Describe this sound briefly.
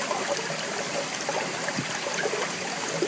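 Shallow rocky bush creek running: a steady trickle of flowing water with small scattered gurgles.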